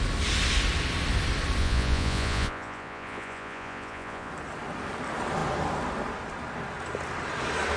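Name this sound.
traffic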